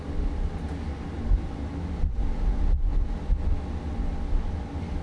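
Steady low rumble and hum of a freight lift cabin, heard from inside the lift.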